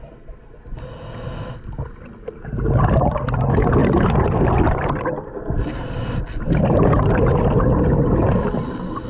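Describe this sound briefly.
Underwater recording of a scuba diver breathing through a regulator.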